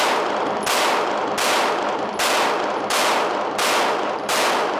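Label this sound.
pistol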